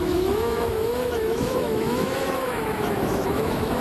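Racing quadcopter's brushless motors (Cobra 2204 2300 kV on 5x4 Gemfan props) heard from its onboard camera: a motor-and-prop whine that rises and falls in pitch every second or so as the throttle changes.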